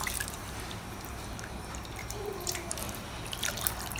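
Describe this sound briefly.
Tom yam soup being ladled from a steel pot into a glass dish: liquid dripping and splashing off a wooden ladle, with scattered light clicks, over a low steady hum.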